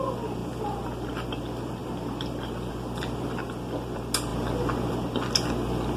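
A person chewing a bite of ham and cheese sandwich: faint, wet mouth sounds with a couple of sharper smacks about four and five and a half seconds in, over a steady low hum.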